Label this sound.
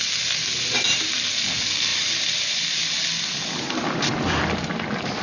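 frying pan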